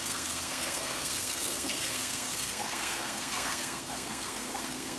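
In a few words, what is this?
pressure washer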